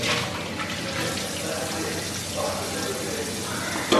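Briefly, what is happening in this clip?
Kitchen tap running water into a large jar as it is washed out by hand.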